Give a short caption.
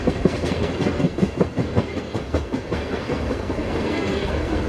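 Loaded coal hopper cars of a long freight train rolling past close by: a steady rumble of steel wheels on rail with a regular clickety-clack from the wheel sets.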